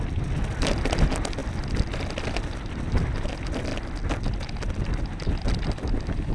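Mountain bike ridden over a rough dirt and gravel track: a steady crunching tyre noise with a dense clatter of small knocks and rattles from the jolting bike, and wind rumbling on the microphone.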